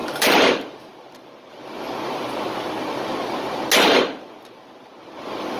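Two revolver shots about three and a half seconds apart from a Ruger GP100 fired single action with .38 Special wadcutters, echoing in an indoor range lane. A steady hiss of background noise fills the gaps between the shots.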